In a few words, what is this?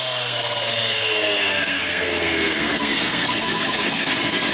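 concrete saw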